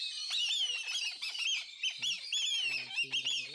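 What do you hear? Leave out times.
A crowd of young black kites calling all at once: many high-pitched, wavering squeals overlapping into a loud, continuous din.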